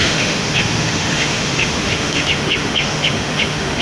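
A bird chirping faintly in the background: a run of about a dozen short, high chirps, roughly three a second, starting about a second in.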